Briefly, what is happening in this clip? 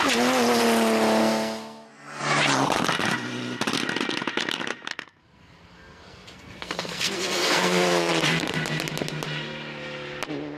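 Rally cars passing at full speed one after another, their engines revving hard with the pitch rising and dropping through gear changes.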